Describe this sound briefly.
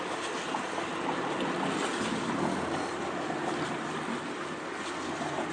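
Wind buffeting the microphone and sea water washing against a boat's hull out on open water.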